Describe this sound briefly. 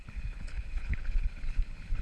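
Mountain bike ridden fast down a rough dirt forest trail, heard from a camera on the rider: wind rumble on the microphone with frequent knocks and rattles as the bike hits bumps.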